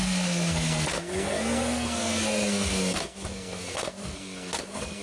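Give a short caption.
Performance car exhausts revved again and again, the engine pitch climbing and falling between blips, with sharp backfire pops.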